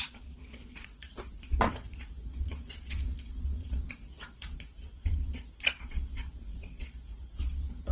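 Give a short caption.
Close-up eating sounds: ramen noodles and kimchi being chewed, with many small wet clicks. Wooden chopsticks and spoon knock against the bowl now and then.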